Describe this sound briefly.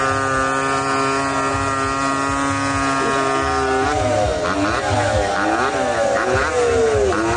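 Kawasaki two-stroke triple motorcycle doing a burnout: the engine is held at steady high revs with the rear tyre spinning.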